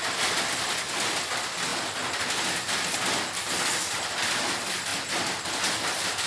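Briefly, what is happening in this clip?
A steady, even hiss with a fine crackle in it, unchanging throughout.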